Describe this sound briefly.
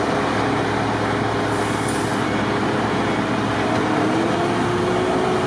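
Heavy diesel snow-clearing machinery, loaders fitted with snowblowers, running steadily: a constant engine drone under a broad, even rush of noise.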